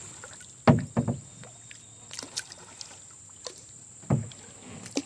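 Canoe paddling: a double-bladed paddle dipping and splashing lightly in calm water. There are a few low knocks of the paddle against the canoe, two close together about half a second in and one more about four seconds in.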